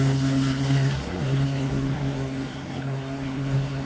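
Motorboat engine running steadily underway, a constant low drone with the rush of water and wind over the hull.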